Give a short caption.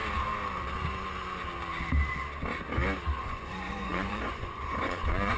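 85cc KTM two-stroke dirt bike engine under way on a trail, its revs climbing and dropping over and over as the throttle is worked and gears are changed.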